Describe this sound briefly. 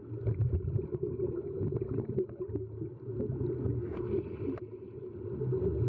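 Muffled underwater sound recorded with the camera submerged: a steady low drone.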